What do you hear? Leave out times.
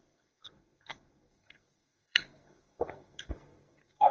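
Chewing and wet mouth sounds of people eating roti canai soaked in curry, heard as scattered short smacks and clicks with quiet gaps between them.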